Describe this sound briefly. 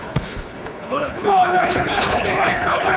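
Voices calling out at ringside.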